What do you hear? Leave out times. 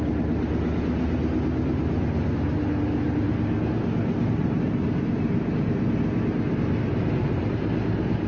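Marine diesel engine running loudly and steadily at a constant speed, its fast even firing pulse filling the ship's engine room.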